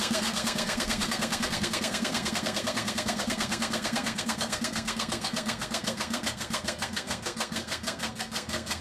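Crossley E6 two-stroke diesel engine turning over with a fast, even beat of about seven pulses a second, gradually getting quieter, then cutting off at the end.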